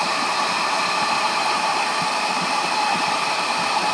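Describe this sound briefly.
A steady, even hiss with a few faint steady tones running through it, like a fan or other small machine running without change.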